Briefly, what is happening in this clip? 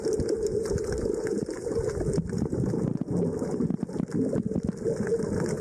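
Underwater noise.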